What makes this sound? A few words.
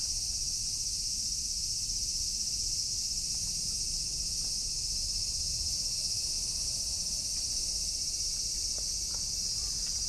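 insects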